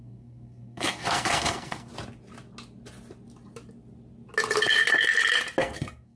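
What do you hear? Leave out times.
Bursts of clinking and clattering of dishes and containers, among them strawberries tumbling into a glass jar, with quiet gaps between the bursts. A faint steady hum runs underneath.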